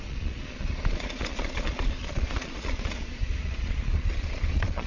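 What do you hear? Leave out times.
YT Jeffsy carbon mountain bike descending dry, rocky dirt singletrack: tyres rumbling over dirt and stones and the bike rattling and clicking over the bumps, with wind buffeting the microphone.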